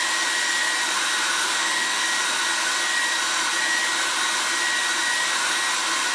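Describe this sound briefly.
Handheld hair dryer running steadily with a high whine, heat-setting freshly screen-printed ink on a placemat.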